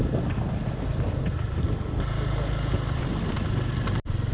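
Motor scooter engine running at a steady pace while riding, heard from on the scooter. The sound cuts out briefly about four seconds in.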